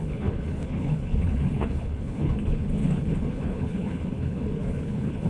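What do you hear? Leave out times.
Passenger train running, a steady low rumble heard from inside the carriage.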